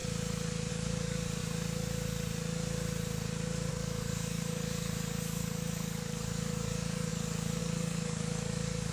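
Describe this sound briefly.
Pressure washer running under load, a steady motor-and-pump drone under the constant hiss of its sand-laden water jet blasting rusty steel.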